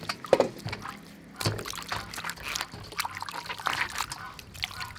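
Water sloshing and dripping as vegetables are rinsed by hand in a bowl, with a corn cob lifted out streaming water; irregular splashes and drips, a stronger splash about half a second in.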